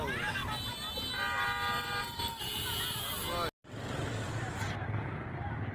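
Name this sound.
vehicle horn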